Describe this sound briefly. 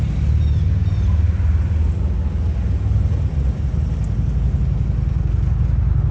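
Motorcade vehicles driving past.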